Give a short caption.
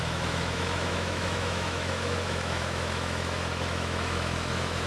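Farm tractor's diesel engine running steadily under load as it drives a rotary tiller through wet paddy mud.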